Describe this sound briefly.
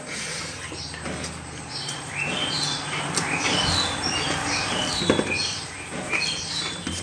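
Small bird chirping.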